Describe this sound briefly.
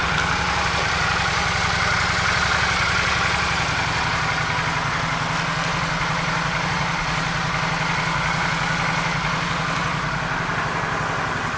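2011 Suzuki V-Strom 650's 645 cc V-twin engine idling steadily.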